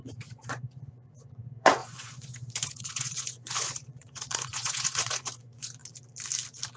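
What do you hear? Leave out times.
Foil trading-card packs crinkling and tearing open, with a cardboard box being opened and handled: irregular bursts of crackling and rustling, and a few sharp snaps.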